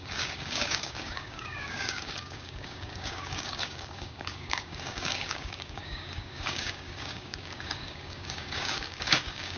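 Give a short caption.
Plastic courier mailer bag crinkling as hands grip, press and tug at it, with irregular crackles throughout.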